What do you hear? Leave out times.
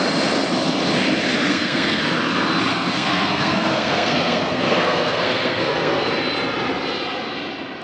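Jet engines of a small business jet on the runway.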